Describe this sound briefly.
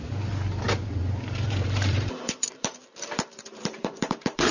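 A quick run of sharp clinks and clatter, like broken ceramic tile pieces knocking together.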